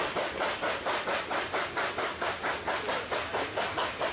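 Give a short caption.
South African Railways steam locomotive running with a fast, even beat over a hiss of steam.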